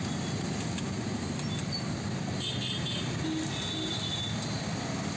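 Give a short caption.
Steady roadside street noise with motorcycles and scooters running past, and a few short clicks and clatters.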